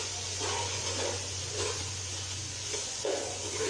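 Onion and tomato masala sizzling in oil in a metal pot while a metal spoon stirs it, scraping and knocking against the pot about once every half second to second. The sharpest knock comes about three seconds in.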